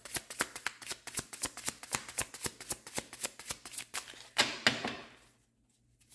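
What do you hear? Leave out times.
A deck of tarot cards shuffled by hand: a fast run of light card slaps and clicks.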